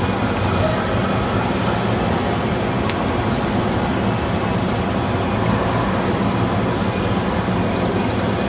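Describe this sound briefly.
Steady, faint low rumble of outdoor background noise.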